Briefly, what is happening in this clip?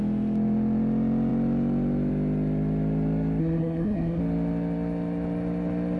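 Yamaha MT-10 motorcycle's crossplane inline-four engine under way.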